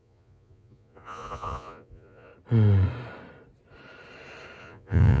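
A person making sleeping sounds with the voice, breathy noises alternating with short voiced groans that fall in pitch, twice each.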